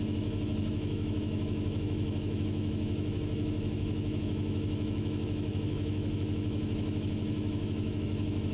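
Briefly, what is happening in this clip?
Boat engine running steadily at cruising speed: a loud, unchanging drone with a strong low hum.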